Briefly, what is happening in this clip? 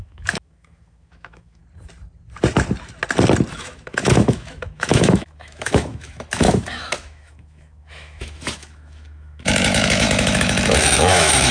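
Stihl MS250 two-stroke chainsaw being pull-started: many rapid yanks of the recoil starter cord in two runs.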